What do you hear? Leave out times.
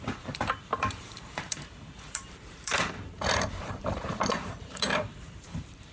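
A butternut shell being crushed in a bench vise: irregular clicks, creaks and cracks as the jaws close on it.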